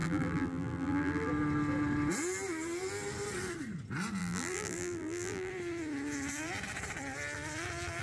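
Hill-climb dirt bike with a 1000cc, 180 hp engine, held at a steady high rev, then revving up and down over and over from about two and a half seconds in as it launches and climbs the hill.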